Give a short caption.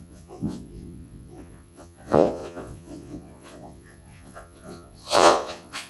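Hand staple gun firing, five sharp snaps at uneven intervals.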